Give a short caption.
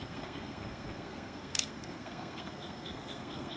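Muddy shallow water sloshing and splashing as hands work in it, setting a bamboo fish trap into the channel bed.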